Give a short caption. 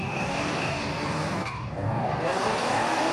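Drag-racing cars launching off the line, their engines revving hard and climbing in pitch as they accelerate. The sound comes in four short runs, each cut off abruptly by the next.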